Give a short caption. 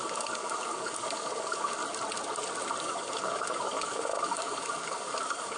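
Scuba divers' exhaled bubbles bubbling and gurgling from their regulators, heard underwater.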